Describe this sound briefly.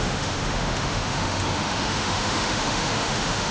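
Steady rain falling, an even hiss that runs on without a break.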